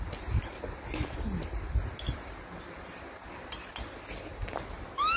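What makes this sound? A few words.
otter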